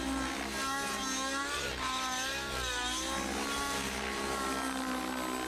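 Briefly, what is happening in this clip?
O.S. 105 nitro engine with a tuned Powerboost pipe in a Velocity 90 RC helicopter, running hard in flight, its pitch rising and falling over and over as the helicopter is thrown through aerobatics.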